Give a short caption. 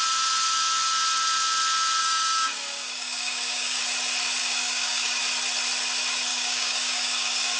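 Milling machine running with an end mill cutting a recess into a block of aluminium in the vise.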